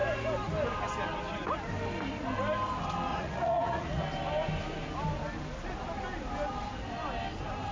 London, Great Britain. - Christmas in Trafalgar Square 2012-Crashed by a man with a different opinion.
Christmas in Trafalgar Square, London 2012. The whole ceremony crashed by a man with a different opinion about the celebration going on, shouting out his messages to the crowd. First a civilian and the salvation army followed him around the square then a police women on a horse. In the end a police car came and he gave up.
Recorded with a Zoom H4n.